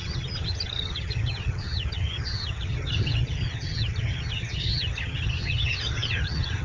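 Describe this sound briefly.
Dense, continuous birdsong of quick chirps and sweeping whistled notes, with a low steady rumble underneath.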